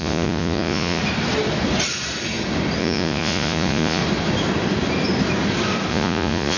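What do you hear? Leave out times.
Freight train cars rolling past close by: a steady rumble of steel wheels on the rails with clicking over the rail joints.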